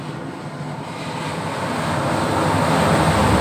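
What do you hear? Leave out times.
A passing engine.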